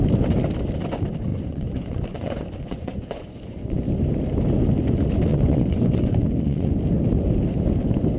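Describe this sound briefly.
Wind rushing over a helmet-mounted camera's microphone and mountain-bike tyres rumbling and chattering over a rough dirt downhill trail at speed.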